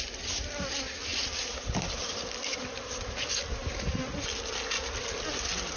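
Wild honeybees buzzing steadily around their opened nest in a tree hollow, with a few faint knocks from handling.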